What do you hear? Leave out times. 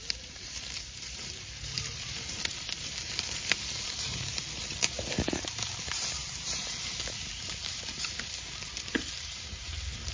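Meat-and-vegetable skewers sizzling over a charcoal grill: a steady hiss with scattered crackles and pops.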